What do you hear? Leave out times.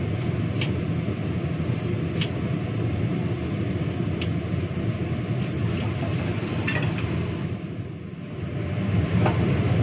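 Steady fan-like hum in a small room, with a few light clicks and clinks from a bowl and utensils being handled at the sink.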